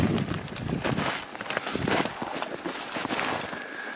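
Footsteps in snow: a run of uneven steps as someone walks through brushy woods.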